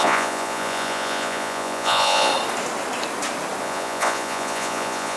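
A man's heavy, weary sigh, a deep breath out through the open mouth, followed about two seconds later by a second deep breath. There is a single sharp click a couple of seconds after that.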